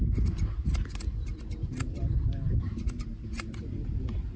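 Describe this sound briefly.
Steel barber scissors snipping hair over a comb: quick runs of crisp clicks with short pauses between, over a steady low rumble.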